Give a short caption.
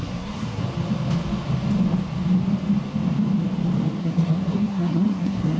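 Tram running on its rails.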